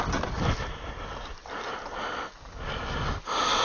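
Irregular breathy huffs and rustling close to a helmet-mounted microphone, with no steady engine tone.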